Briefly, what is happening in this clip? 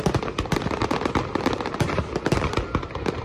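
Fireworks display.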